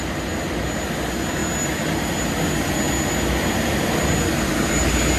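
A machine's engine running steadily with a low rumble, slowly getting louder, with a thin high whine throughout.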